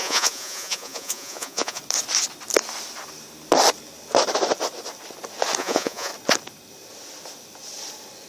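Handling noise from a phone being moved and set in place: irregular knocks, taps and rubbing, with two louder knocks about two and a half and three and a half seconds in.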